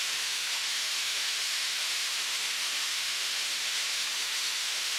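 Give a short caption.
Small waterfall and stream water splashing into a rocky pool: a loud, steady, even rush of water.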